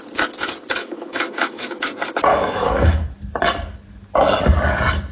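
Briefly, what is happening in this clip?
Kitchen knife chopping spring onion on a wooden cutting board: a few scattered cuts.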